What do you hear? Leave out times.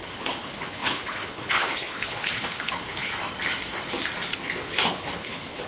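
A cat eating wet food from a dish.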